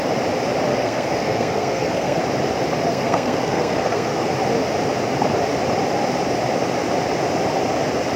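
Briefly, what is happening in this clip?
Small waterfall cascading over rock into a pool: a steady rush of falling water.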